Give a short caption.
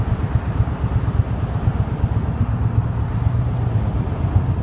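2005 Suzuki Boulevard C50's 805cc V-twin engine idling steadily while the bike waits at a red light.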